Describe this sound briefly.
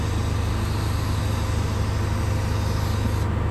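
TIG welding arc burning with a steady hiss over a constant low hum.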